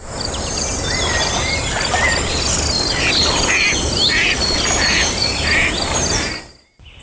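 Woodland birdsong: many overlapping chirps and short call phrases over a steady high insect drone. The sound cuts off suddenly about six and a half seconds in and gives way to quieter outdoor ambience.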